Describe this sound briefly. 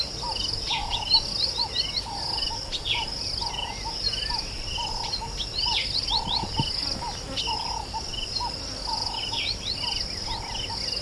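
Insects chirping steadily in fast pulses.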